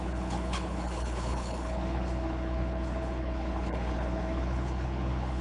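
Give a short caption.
Bobcat S185 skid steer loader's turbo diesel engine running steadily while driving the 911 backhoe attachment as it digs, with a steady whine over the engine note and a few light knocks.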